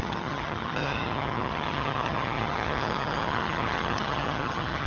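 Steady rushing road noise: wind on the action camera's microphone mixed with road traffic at the intersection.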